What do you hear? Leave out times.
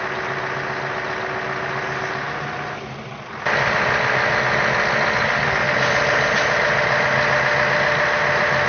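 Scania R144's 14-litre V8 diesel running steadily at idle.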